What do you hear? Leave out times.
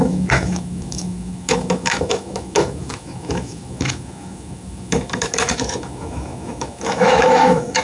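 Lego plastic bricks being handled and pressed together: scattered sharp clicks and snaps as pieces seat.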